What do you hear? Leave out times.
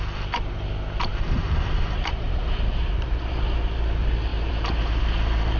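Cessna 172S's four-cylinder piston engine and propeller droning at approach power as the plane passes low on its landing approach, slowly getting louder. Wind rumble on the microphone and a few scattered sharp clicks.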